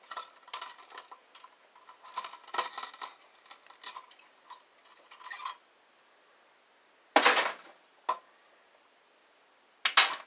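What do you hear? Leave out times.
Light metallic clinks and rattles of hand tools and small metal parts as a CRT monitor is taken apart.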